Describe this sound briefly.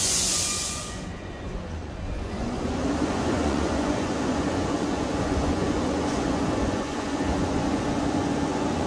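Peterbilt front-loader garbage truck running.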